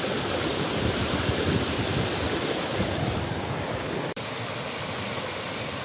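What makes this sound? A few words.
waterfall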